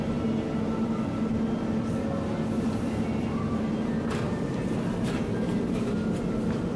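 Steady rumbling hum with a low droning tone in an elevator lobby, broken by two sharp clicks about four and a half and five and a half seconds in as a 2005 KONE MiniSpace traction elevator arrives and its landing doors open.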